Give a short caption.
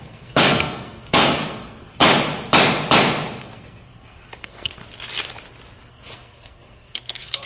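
Paintball markers firing in a large indoor hall.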